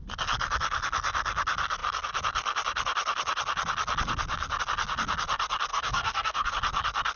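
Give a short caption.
A piece of asphalt shingle scraped rapidly back and forth against an asphalt shingle roof in quick, even strokes, grinding off granules to make a coating for a patch.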